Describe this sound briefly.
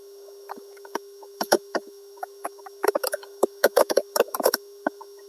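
Computer keyboard keystrokes as a spreadsheet formula is typed: scattered single key clicks.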